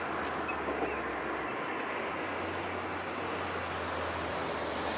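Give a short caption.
Rumble of an electric train that has just passed the level crossing, fading into the distance as a steady rushing noise with a low hum. It swells slightly a couple of times.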